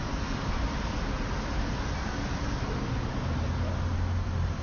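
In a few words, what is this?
vehicle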